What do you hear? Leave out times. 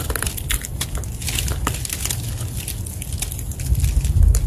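Scattered sharp crackles and rustles of dry forest litter (pine needles, dead leaves and bark) being disturbed close to the microphone, over a low steady rumble.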